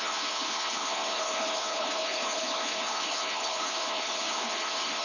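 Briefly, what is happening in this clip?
INGCO electric paint sprayer's turbine blower running steadily: a constant whining hiss with a steady hum-like tone, as paint is sprayed onto a wall.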